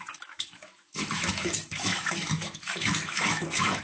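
Water splashing in a stainless steel sink as a descaler is scraped along a sea bass held underwater, with the tap running. It is quieter for the first second, then comes as a run of repeated splashy scraping strokes.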